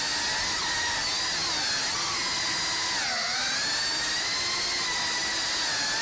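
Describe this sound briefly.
FPV racing quadcopter's motors and propellers whining continuously, the pitch rising and falling with the throttle and dipping sharply several times as the drone turns and checks its speed.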